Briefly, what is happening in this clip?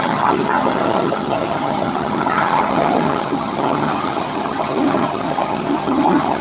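Indistinct voices of people talking some way off, over a steady background hiss, with no clear sound from the swimming beaver.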